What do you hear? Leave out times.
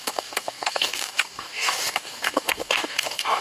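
Close-up chewing and lip-smacking of people eating roasted beef ribs: rapid, irregular smacking clicks with a few short slurps.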